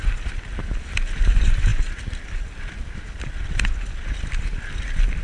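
Diamondback Recoil 29er mountain bike riding over a dirt trail: tyre rumble and wind buffeting the camera microphone, with sharp clicks and rattles from the bike, the loudest about three and a half seconds in.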